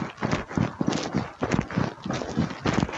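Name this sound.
footsteps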